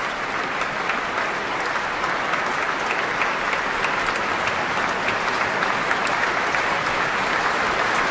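Concert-hall audience applauding steadily, a dense crackle of many hands clapping that grows a little louder toward the end.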